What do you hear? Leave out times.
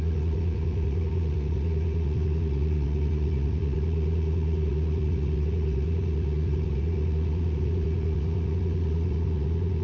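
GMC Sierra AT4 pickup with a Gibson aftermarket exhaust starting up.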